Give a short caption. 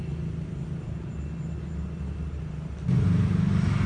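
A motor vehicle engine runs steadily with a low hum.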